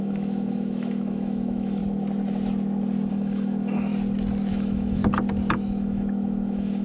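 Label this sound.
boat engine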